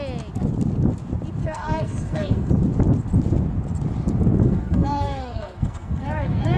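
Hoofbeats of a horse cantering on sand footing.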